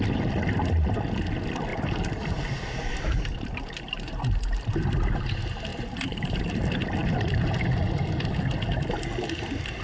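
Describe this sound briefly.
Underwater ambience heard through a camera's waterproof housing: a steady watery rush with low rumble and many faint scattered clicks.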